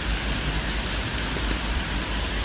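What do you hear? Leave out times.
Steady rain falling, with scattered louder drops striking close by.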